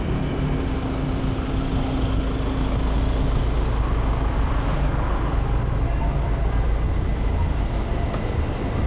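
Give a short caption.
Street traffic: motor scooters and cars running along a town road, with a steady engine hum and several vehicles passing close by, one after another.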